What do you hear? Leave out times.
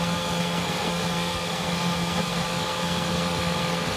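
1988 Gamefisher 9.9 hp two-stroke outboard motor throttled up from idle.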